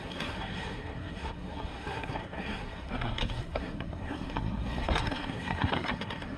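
Kawasaki KX250F motocross bike's four-stroke single-cylinder engine running as the bike rolls along a rough dirt track, with scattered knocks and rattles from the bike over the ground; the sharpest knock comes about two-thirds of the way through.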